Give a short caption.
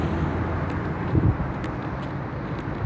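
Road traffic.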